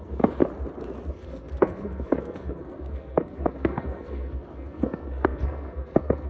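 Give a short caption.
Fireworks going off over a town.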